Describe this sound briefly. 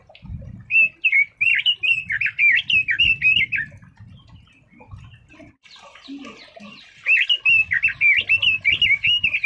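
Red-billed leiothrix singing.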